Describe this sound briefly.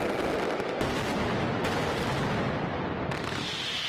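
Mascletà firecrackers going off in rapid, continuous volleys: a dense, unbroken rattle of loud bangs. Falling whistles from whistling fireworks rise above it several times.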